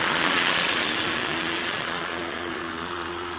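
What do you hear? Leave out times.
Road traffic passing close by.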